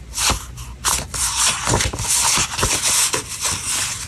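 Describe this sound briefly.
Paper sticker sheets being handled and leafed through at close range: crisp rustling, light scrapes and small clicks, coming and going in irregular bursts.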